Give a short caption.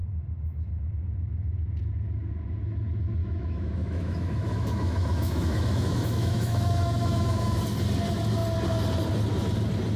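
Norfolk Southern diesel locomotives hauling a double-stack intermodal freight train, approaching and passing close by. The low engine rumble grows steadily louder.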